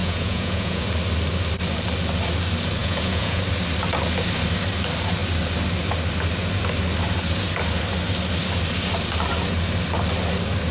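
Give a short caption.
King prawns in their shells sizzling in hot oil in a frying pan, stirred and tossed with a wooden spatula that gives a few faint knocks against the pan, over a steady low hum.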